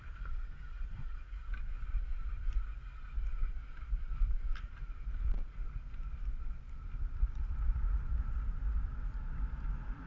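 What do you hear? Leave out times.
Wind buffeting the microphone of an action camera worn by a skier during a downhill run, a steady rumble under the rush of skis sliding over packed snow.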